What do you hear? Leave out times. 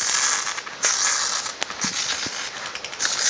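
A bat crawling and fluttering its wings on a bedsheet and a sheet of paper.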